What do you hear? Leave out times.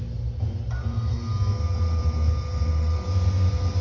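Metal scissor linkage of an extendible barbecue frame being pushed out by hand, its arms and bolted pivots clicking and rubbing as it extends.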